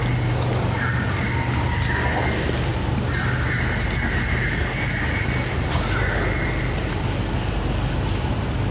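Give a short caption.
Steady high-pitched insect chorus, with fainter, shorter buzzes coming and going beneath it.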